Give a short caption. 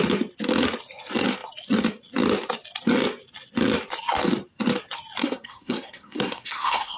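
Hard white ice being bitten and chewed.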